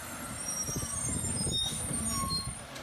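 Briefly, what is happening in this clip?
Autocar ACX garbage truck with a New Way Roto PAC automated side-loader body: the diesel engine runs while the hydraulic arm lifts and dumps curbside carts, with a high whine that rises and falls as the arm cycles, a few knocks, and air-brake hisses.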